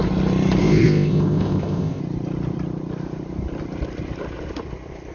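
A small motorcycle engine running close by, loudest about half a second in, then fading away as it falls behind.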